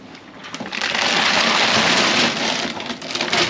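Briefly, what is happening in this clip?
Dry feed poured from a bag or scoop into a feeder, a rattling hiss of many small pellets, in two main pours with scattered clicks between.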